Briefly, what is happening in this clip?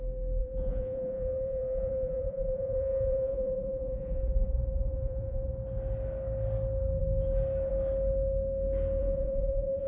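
A single steady pure tone, held without a break and gliding very slowly upward in pitch, over a low rumble with a few faint soft knocks and rustles.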